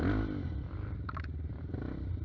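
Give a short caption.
Honda Tornado trail bike's single-cylinder four-stroke engine worked in short throttle blips at low speed over rocks and roots.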